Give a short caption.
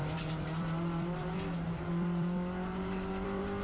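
MG ZR 170 race car's engine running hard, the note climbing through each gear and dropping back at every upshift.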